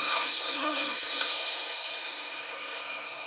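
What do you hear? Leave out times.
Home-built CNC milling machine cutting a metal wheel rim with a 4 mm end mill: a steady spindle whine and cutting hiss.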